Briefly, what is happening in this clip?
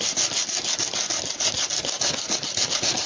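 Hand sanding beech with a sanding block, rubbing back and forth over the edge of a freshly cut finger-pull recess to take out the burn marks.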